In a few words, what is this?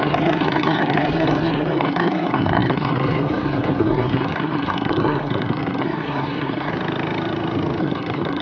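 combine harvester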